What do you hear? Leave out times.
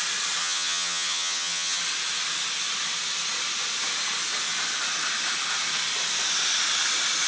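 Handheld angle grinder spinning down.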